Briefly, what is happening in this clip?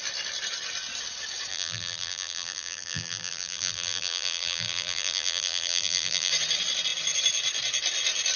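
Several chak-pur funnels being rasped at once: rods scraped along the funnels' ridged shafts in a steady, scratchy rasping that sets the coloured sand trickling out onto a sand mandala.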